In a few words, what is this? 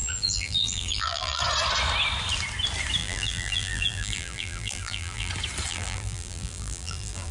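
wild turkey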